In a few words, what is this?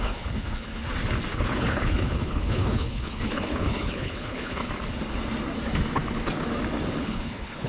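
mountain bike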